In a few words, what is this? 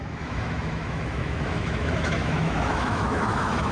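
traffic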